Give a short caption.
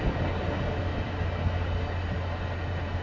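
Passenger train cars rolling past on the rails and drawing away, their wheels rumbling with scattered knocks. The sound fades steadily as the rear of the train recedes.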